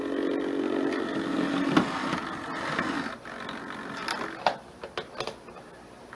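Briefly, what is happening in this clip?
OO gauge model train running on the track: a small electric model locomotive, a GWR pannier tank, hauling coaches with a steady mechanical whirr of motor and wheels.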